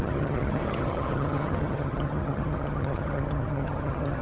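Steady wind and road noise from riding an ONYX electric moped, with wind buffeting a body-worn microphone. A faint steady tone sits under it, and a few faint clicks come about a second in and again later.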